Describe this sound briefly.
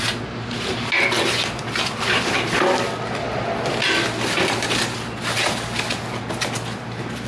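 Metal clinks and knocks as a wire cooking grate and parts are handled inside a steel drum smoker, with packing paper rustling. Several sharper knocks stand out.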